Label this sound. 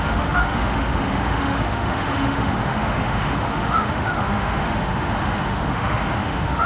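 goose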